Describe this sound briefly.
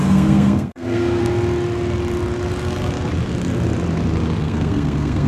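Small two-stroke racing motorcycle engine running at steady revs.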